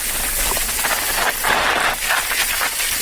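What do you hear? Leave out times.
Scott Spark RC 900 WC cross-country mountain bike coasting down rough, rocky singletrack: tyres crunching over loose gravel and rock, with many sharp knocks and rattles from the bike over the bumps, and a low rumble of wind on the microphone.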